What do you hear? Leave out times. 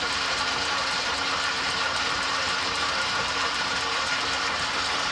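Motor of an enMotion paper towel dispenser running continuously: a steady mechanical whir with several fixed tones and no change in speed.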